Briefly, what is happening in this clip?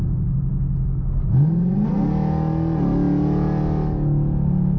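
6th-gen Camaro SS's V8 heard from inside the cabin at highway cruise.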